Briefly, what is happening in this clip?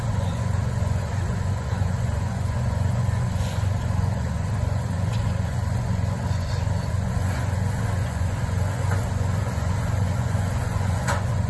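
Christmas tree processing machine running steadily.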